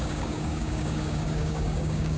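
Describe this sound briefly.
Motorboat under way: a steady engine hum under the rush of water and wind.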